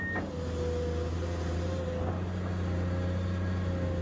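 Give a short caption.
Komatsu PC210 excavator's diesel engine running steadily.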